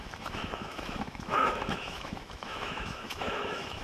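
Footsteps of a hiker walking on a dirt forest trail: a run of crunches and scuffs, with one brief louder sound about one and a half seconds in.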